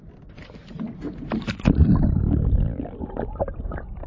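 Water splashing as a smallmouth bass is let go over the side of a boat and the microphone plunges under the surface, then muffled underwater sloshing and bubbling, loud and low, with the higher sounds cut off.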